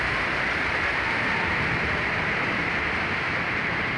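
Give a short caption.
Earthquake simulation set: a loud, steady rushing noise.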